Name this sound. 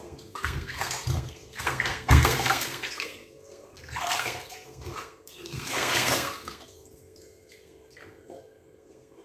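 washing in water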